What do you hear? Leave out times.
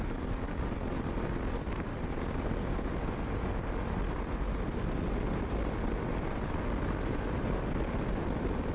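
Bajaj Pulsar NS200's single-cylinder engine running steadily as the motorcycle rides at speed, mixed with wind noise on the handlebar camera's microphone.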